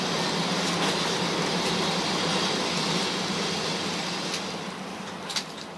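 Cabin sound of a Kiha 185 diesel railcar rolling slowly into a station: a steady low engine hum with running noise and a few faint clicks, growing quieter toward the end.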